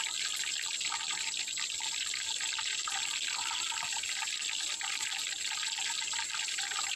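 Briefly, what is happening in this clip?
Fish frying in oil in a wok over a wood fire, a steady crackling sizzle.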